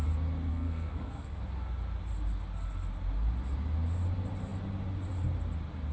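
Heavy diesel engine of a large excavator running steadily, a deep low rumble with no sharp knocks.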